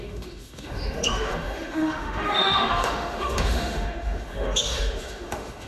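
Badminton rally on a wooden gym court, echoing in the hall: sharp racket strikes on the shuttlecock, two of them about half a second apart near the middle, with shoes squeaking on the floor and players' voices.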